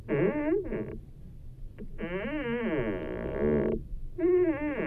one of my favourite sounds are the sounds trees make in a wind...so one more time: the tree that is cat. contact microphones.
Utenos apskritis, Lietuva, 5 September 2020